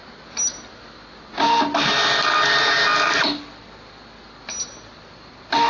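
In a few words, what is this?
label printer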